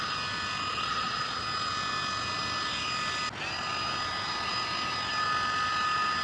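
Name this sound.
heat gun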